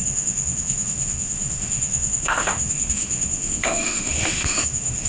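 Light knocks of a wooden spatula against a metal kadai as freshly poured cooking oil is spread and heated, over a steady high-pitched pulsing trill. The sharpest knock comes just before the middle, and a short run of quieter scrapes and taps follows about three and a half seconds in.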